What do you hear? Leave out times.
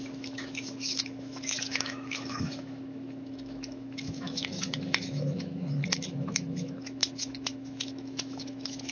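A cat licking and chewing a paste treat squeezed from a tube.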